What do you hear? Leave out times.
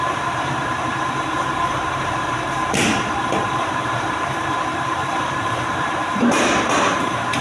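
Polar 115 guillotine paper cutter running with a steady mechanical hum, while paper stacks are handled and pushed on its table, giving about six short sharp knocks and swishes spread through.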